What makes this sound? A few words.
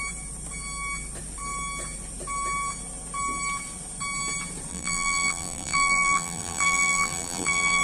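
backup alarm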